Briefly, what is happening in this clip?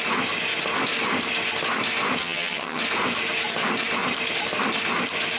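SMD pick-and-place machine running: fast, irregular clicking of its placement heads and feeders over a steady machine hum and a hiss of air.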